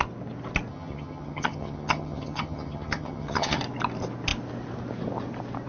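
Close-miked mouth chewing: soft, wet clicks and smacks, irregular, about two a second, as a man chews a piece of raw skate liver.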